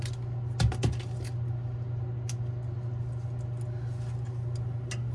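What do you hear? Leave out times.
Scattered small clicks and clinks of a hand driver and screws on the sheet-metal housing of a rooftop unit's inducer draft assembly.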